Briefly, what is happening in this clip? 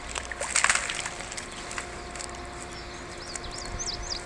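Riverbank ambience: a steady mechanical hum holding a few fixed pitches, with a few short splashy knocks.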